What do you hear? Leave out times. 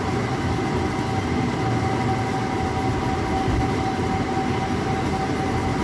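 Graphite pencil shading on drawing paper, faint scratchy strokes, over a steady mechanical hum with a constant tone in it.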